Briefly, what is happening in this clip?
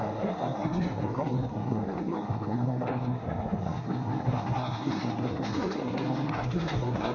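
Tesmec TRS1675 tracked trencher cutting a trench through gravelly, rocky ground: a steady heavy diesel engine hum under the dense grinding noise of the cutter working the soil.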